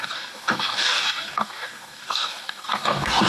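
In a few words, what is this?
water splashing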